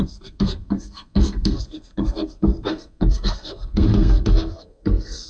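Chalk writing on a blackboard: a run of short taps and scratches as a word is written stroke by stroke, a little louder about three and a half seconds in.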